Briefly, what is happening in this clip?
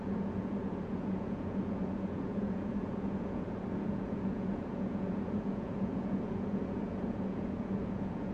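Steady room noise: an even hiss with a low, constant hum underneath, and no speech.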